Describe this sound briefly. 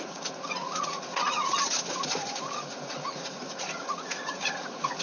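Household belongings being handled and packed into a suitcase: a run of sharp clicks, knocks and rustling clatter.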